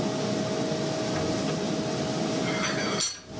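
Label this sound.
hammer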